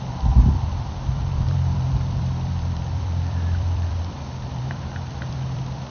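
Low, steady rumble of distant motor traffic that eases slightly past the middle, with a short low thump about half a second in.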